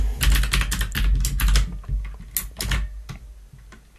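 Typing on a computer keyboard: a quick run of keystrokes for about two seconds, then a few scattered key presses that trail off.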